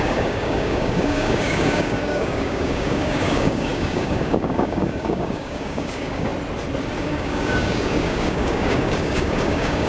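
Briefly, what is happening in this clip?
Freight train of empty autorack cars rolling past close by: a steady rumble of steel wheels on rail, with clicking over rail joints and now and then a short, faint wheel squeal.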